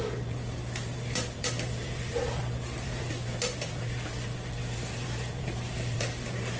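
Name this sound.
kitchenware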